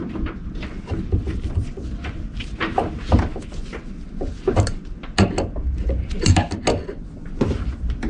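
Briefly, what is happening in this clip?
Adjustable wrench clinking and scraping on a brass air-line fitting as it is tightened onto an air-suspension strut clamped in a bench vise: irregular metal clicks and knocks.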